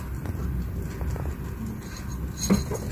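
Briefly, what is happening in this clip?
Guinea pig eating from a ceramic bowl: faint crunching and small scattered clicks.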